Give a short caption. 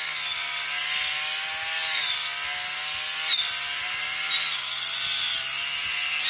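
Brush cutter engine running at cutting speed, its pitch rising and dipping as the blade works through weeds, with frequent sharp cracks and ticks of the blade striking stems.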